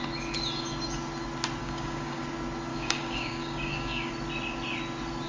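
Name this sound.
keyboard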